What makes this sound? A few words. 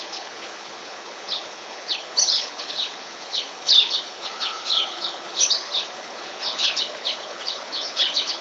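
bird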